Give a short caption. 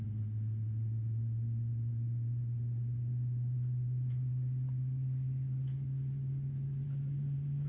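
Boeing 777-300ER on its takeoff roll, heard from the cabin: its GE90 engines at high thrust with a heavy rumble and a loud tone that rises slowly and steadily in pitch as the jet gathers speed. Faint clicks and knocks sound throughout.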